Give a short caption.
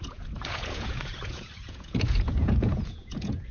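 Fishing from a plastic kayak: irregular handling noise of the rod, reel and gear, with small knocks and water against the hull.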